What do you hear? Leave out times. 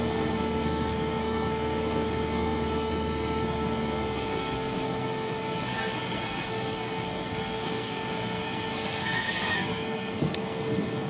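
Cessna 172D's piston engine and propeller heard from inside the cockpit, running steadily at low power on landing.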